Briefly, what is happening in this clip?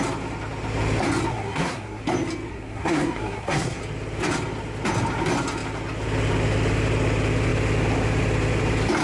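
Tractor engine driving a PTO-powered wood chipper.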